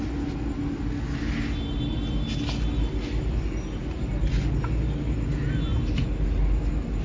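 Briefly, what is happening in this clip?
A few faint, short, high-pitched mews from small kittens over a steady low background rumble.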